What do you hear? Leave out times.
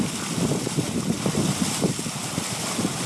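Water rushing and splashing along the hull of a Hunter Vision 32 sailboat under way, with wind buffeting the microphone.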